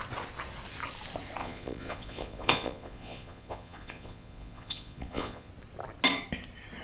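Metal spoon clinking against a ceramic bowl as noodle broth is scooped up and sipped. There are two sharp clinks, one about two and a half seconds in and a louder one just after six seconds, with quieter eating and sipping noises close to the microphone between them.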